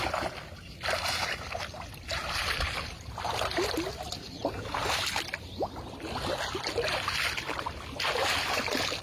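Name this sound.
wading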